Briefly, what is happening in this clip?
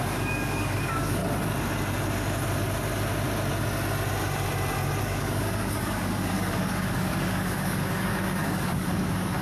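Grab lorry's diesel engine running steadily, driving the hydraulic crane and grab bucket as it loads soil.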